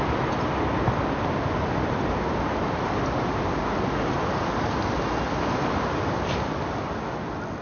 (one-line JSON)
{"title": "Binckhorst, L' Aia, Paesi Bassi - Wind in the conifers", "date": "2013-03-25 13:45:00", "description": "Wind in the conifer needles and some traffic in the background. Recorded with Zoom H2n in mid/side mode.", "latitude": "52.07", "longitude": "4.34", "altitude": "2", "timezone": "Europe/Amsterdam"}